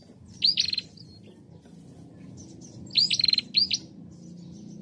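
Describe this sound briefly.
Female prenjak calling.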